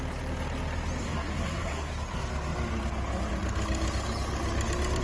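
Belarus 510 tractor's diesel engine running steadily under load as it pulls a laser land leveller through dry soil.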